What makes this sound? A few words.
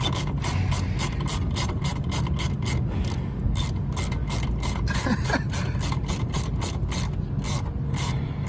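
ratchet wrench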